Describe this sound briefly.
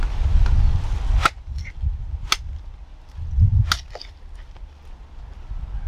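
Knife blade chopping into sugarcane stalks.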